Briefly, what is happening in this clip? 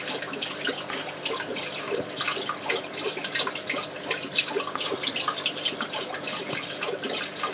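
Water trickling and dripping steadily in an aquarium, a continuous patter of small splashes, with a faint steady hum underneath.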